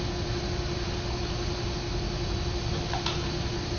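Steady indoor room noise: an even hiss with a constant low hum, and one faint tick about three seconds in.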